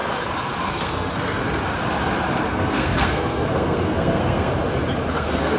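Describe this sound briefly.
Street ambience of road traffic along a seafront boulevard: a steady background of passing vehicles.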